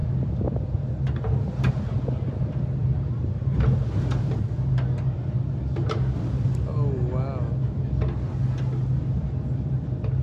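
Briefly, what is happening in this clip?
A boat's engine running with a steady low drone, heard on board while under way, with wind and water noise over it.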